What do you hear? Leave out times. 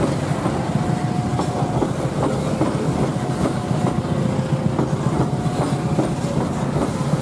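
Freight train of tarpaulin-covered flat wagons rolling steadily past, a continuous rumble and clatter of wheels on rail. In the background, a two-tone warning signal repeats, alternating high and low.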